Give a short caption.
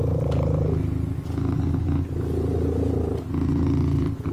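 Kitten purring steadily in close up.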